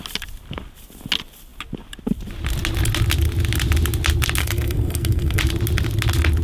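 Wood fire crackling in a wood stove, with a steady low rumble that comes in about two seconds in. Only faint scattered ticks before it.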